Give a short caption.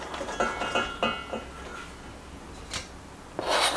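Shredded cabbage sliding off a plastic cutting board into a stainless steel bowl with light rustling and clicks.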